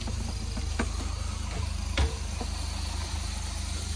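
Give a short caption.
A 180-horsepower MerCruiser boat engine running steadily while it is tested out of the water on a hose hookup.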